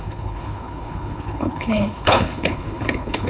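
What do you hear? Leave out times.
A steady low hum.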